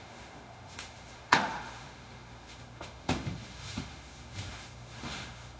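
A few scattered sharp knocks and taps from someone moving into a dark room, the loudest about one and a half seconds in, over a faint steady low hum.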